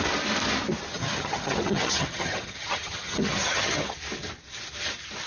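Hands rustling and crinkling packing material and plastic bubble wrap while unpacking a cardboard shipping box, soft and uneven, with a few light taps.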